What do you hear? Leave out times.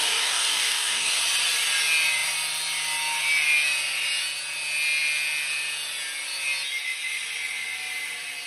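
Handheld DeWalt angle grinder grinding steel rectangular tubing: a loud, steady, high grinding noise.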